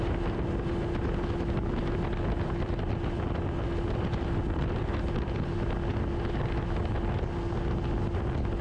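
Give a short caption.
A 1971 Evinrude Sportster 25 hp two-stroke outboard motor being throttled up.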